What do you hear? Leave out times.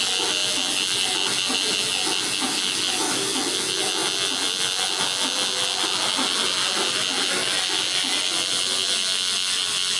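Electric tattoo machine buzzing steadily as its needle works colour into the skin of a forearm.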